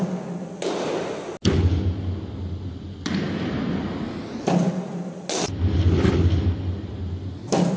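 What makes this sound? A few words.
bowling machine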